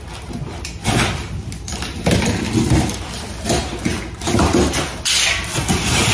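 A large cardboard furniture box being opened and handled: a scattering of knocks and taps, then scraping and rustling of cardboard from about four and a half seconds in.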